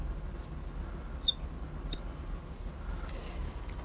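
Marker tip squeaking faintly as it draws on a glass lightboard, with two short high squeaks about one and a half and two seconds in, over a low steady hum.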